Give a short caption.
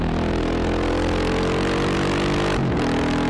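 Motorcycle engine pulling hard under acceleration from the rider's position.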